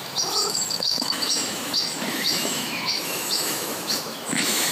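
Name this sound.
bird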